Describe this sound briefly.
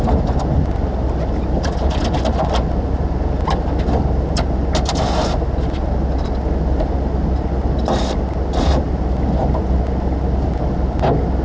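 Metal hand tools handled with scattered clicks and a knock.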